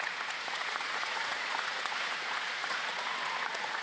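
Audience applauding: many people clapping at once in a dense, steady patter.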